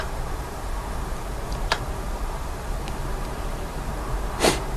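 A few sharp, isolated clicks from working a computer's mouse and keyboard, over a faint steady low room hum.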